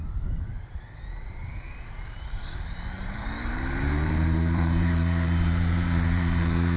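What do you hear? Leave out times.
Align T-Rex 600E electric RC helicopter spooling up.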